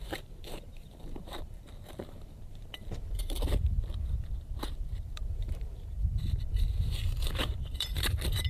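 A metal hand trowel digging into dry, stony soil: repeated short crunching scrapes as the blade cuts and scoops, busiest and loudest about seven and a half seconds in.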